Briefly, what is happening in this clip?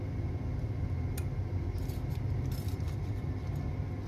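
Hand work on a car battery's lead terminal post: a few short bursts of metal scraping and clicking, from a file on the post and a terminal clamp and nut being fitted. A steady low hum runs underneath.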